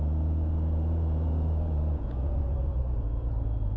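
Honda Hornet 600's inline-four engine idling with a low, steady hum, then pulling away about halfway through as the motorcycle moves off from a crossing.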